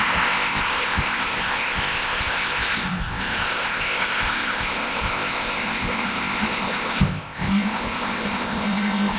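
Countertop blender with a single-serve cup running, blending strawberry, mango, milk and honey into a smoothie. Its motor slows briefly and spins back up three times, most deeply about seven seconds in.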